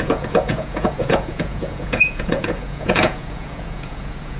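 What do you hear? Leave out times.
Light scraping clicks of an LED filament bulb being unscrewed from its lampholder.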